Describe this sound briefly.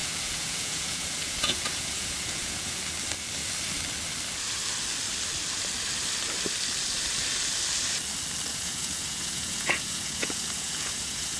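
Conger eel and ribbon fish sizzling in oil on a flat iron griddle over a wood fire.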